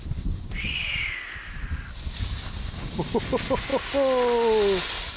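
Wind rumbling on the microphone, then a steady hiss with a person's exclamations over it: a quick run of short cries about two and a half seconds in, followed by one long falling call.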